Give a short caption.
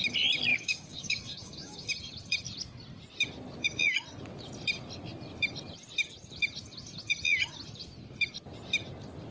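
Red-vented bulbuls calling.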